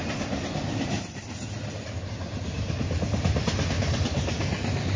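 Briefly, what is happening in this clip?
Double-stack intermodal container train rolling past: a steady rumble of steel wheels on rail with clickety-clack over the rail joints.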